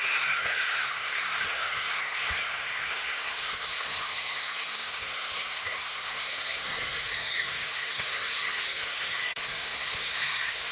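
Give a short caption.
An angle grinder with a foam-backed sanding disc runs steadily against a redwood vase spinning on a wood lathe: a high motor whine over a continuous hiss of abrasive on wood.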